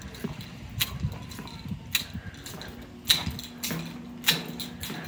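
Footsteps on a brick floor in an arched masonry tunnel, with sharp clicking strikes about once a second and fainter ones between.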